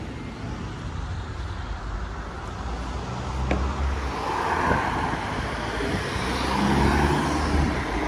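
Road traffic: cars driving past, with tyre and engine noise that builds up through the second half.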